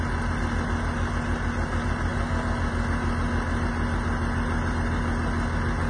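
Fire truck's engine running steadily at idle, with a rapid, even low throb.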